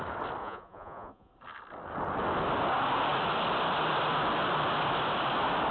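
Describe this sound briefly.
Wind rushing over the microphone of a keychain camera mounted on the wing of an Easy Glider Pro model glider in flight.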